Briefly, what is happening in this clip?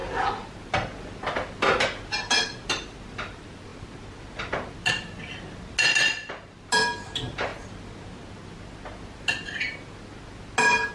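Metal cooking utensils scraping and clinking against a frying pan and a plate, in scattered strokes with a few sharp clinks.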